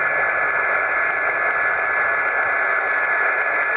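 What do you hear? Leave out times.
A Yaesu portable shortwave transceiver's speaker hissing with 40-metre band noise, with a thin steady whistle in the hiss: the weak signal of a 1-milliwatt homebuilt beacon close to the noise.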